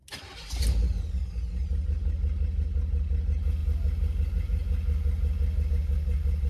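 Carbureted car engine cranking briefly and catching about half a second in, on its first start after a timing chain replacement, then settling into a steady low idle of about 500 rpm.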